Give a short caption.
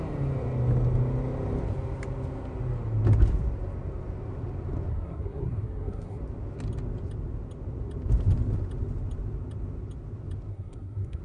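Volkswagen Vento TSI heard from inside the cabin.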